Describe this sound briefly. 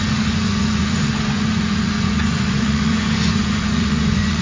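Heavy diesel engines of a Volvo crawler excavator and a ten-wheel dump truck running steadily with a low drone, and a few brief knocks as the excavator works.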